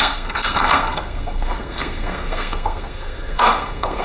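A few sharp metallic clicks and clinks from a torque wrench and socket being worked on a bolt at the bottom of a motorcycle's front fork leg. The two loudest come near the end.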